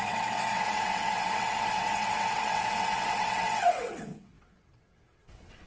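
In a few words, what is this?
milling machine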